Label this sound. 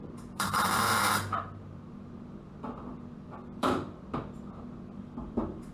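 welder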